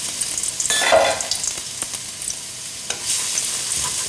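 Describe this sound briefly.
Knife strikes on a wooden cutting board as a garlic clove is minced, irregular.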